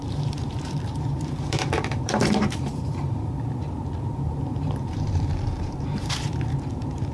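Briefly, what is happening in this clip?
Tracing paper and tissue pattern paper rustling as a clear plastic ruler is set down and moved and a grain line is drawn, in scattered short bursts of handling noise over a steady low hum.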